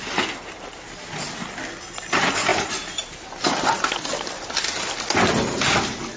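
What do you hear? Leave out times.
Footsteps crunching over fire-burned rubble, with debris clinking and rattling underfoot in irregular steps.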